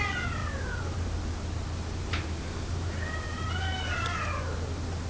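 Cats yowling at each other in a standoff: a drawn-out falling yowl at the start, then a longer one about three seconds in that rises and falls. A single sharp click about two seconds in.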